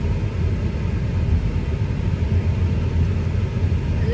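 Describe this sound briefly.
Steady low rumble of a moving car heard from inside the cabin: road and engine noise while driving. Brief faint voices come through a couple of times.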